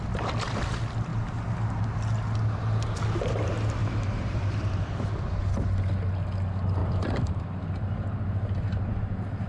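A few sharp knocks of a landing net and fishing rod against a kayak's hull as a fish is netted, over a steady low hum.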